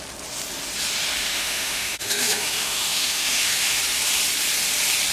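Diced carne asada sizzling as it lands on a hot, oiled Blackstone steel flat-top griddle. The sizzle swells about half a second in and then runs loud and steady, with a single sharp click about one and a half seconds in.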